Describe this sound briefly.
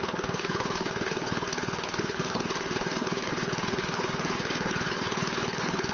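Motorcycle engine idling steadily at an even speed, with no revving.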